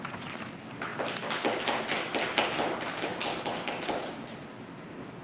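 Applause from a small audience: a few pairs of hands clapping irregularly. It starts about a second in and dies away after about four seconds.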